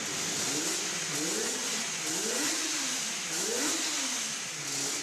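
Classic racing motorcycle engine running with its rear wheel on a roller starter, the throttle blipped so the revs rise and fall about three times in quick succession, settling back toward idle near the end.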